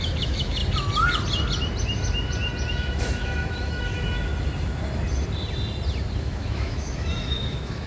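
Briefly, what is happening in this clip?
Several birds calling and singing in a tree canopy.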